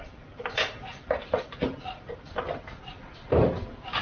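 Small kitchen clicks and taps, then a single loud knock about three and a half seconds in as a milk carton is set down on the counter, followed by a brief rustle.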